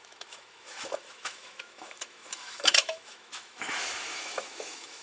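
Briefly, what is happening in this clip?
Metal clinks and scraping as rear drum brake shoes and their springs are worked off the backing plate in one piece.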